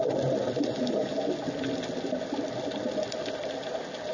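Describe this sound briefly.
Underwater ambience picked up by a diver's camera.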